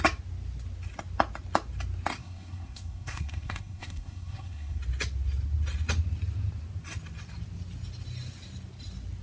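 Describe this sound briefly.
Carving knife whittling a small wooden figure by hand.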